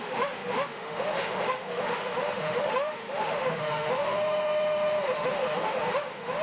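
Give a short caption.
Renault Formula One car's engine running stationary and revved up and down over and over, its pitch rising and falling in repeated swoops with quick regular throttle blips.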